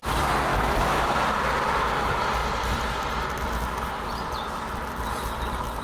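Road traffic noise heard while cycling along a road, with a steady low rumble. It cuts in abruptly just after the start, is loudest about a second in, and then eases slightly.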